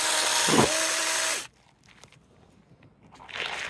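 Saker 4-inch mini cordless electric chainsaw running under load as it cuts through a thick dead stump, a steady whine that dips briefly in pitch a little under a second in, then stops abruptly about one and a half seconds in as the cut is finished. A faint brief rustle follows near the end.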